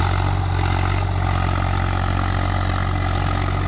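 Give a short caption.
Swaraj 843 XM four-wheel-drive tractor's three-cylinder diesel engine running steadily under load, pulling a heavy disc harrow through hard, dry soil.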